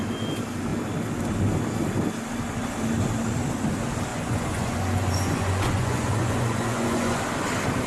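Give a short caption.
City street traffic: motor vehicles running and passing on a busy road, over a steady low hum.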